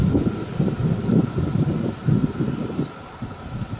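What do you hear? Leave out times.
Gusty wind buffeting the microphone in irregular low rumbles that rise and fall, with faint, short high bird chirps scattered throughout.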